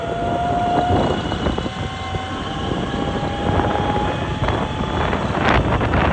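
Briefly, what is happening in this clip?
Running noise of a moving road vehicle heard from on board: low rumble with a faint whine that slowly rises in pitch, and wind on the microphone.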